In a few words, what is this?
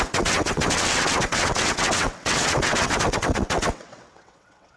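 firecrackers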